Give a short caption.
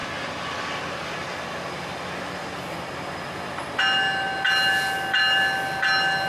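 A departing GO Transit diesel push-pull train's running noise fades away.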